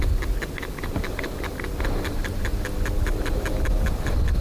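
Rapid, even ticking, about five or six ticks a second, with a low rumble underneath.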